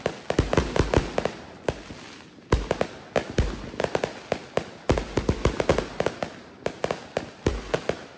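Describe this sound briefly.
Consumer firework cake firing shot after shot.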